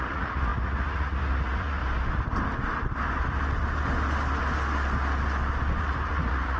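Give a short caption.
Exhaust note of a Honda Legend KB1's 3.5-litre V6, heard at the muffler of the moving car. It is a loud, continuous low drone that steps up in pitch a couple of times as engine speed changes, mixed with wind noise on the microphone and road noise.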